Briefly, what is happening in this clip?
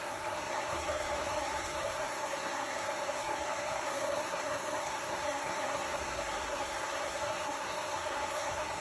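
A motor running with a steady hum that holds several even tones over a hiss.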